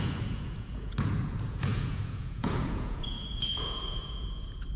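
A basketball being dribbled on an indoor court, five bounces at an uneven pace about a second apart. A long high squeal sounds just at the start and again for about two seconds later on.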